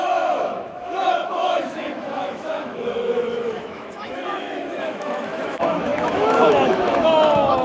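Football crowd in the stands singing and chanting, many voices at once, growing louder in the last two seconds.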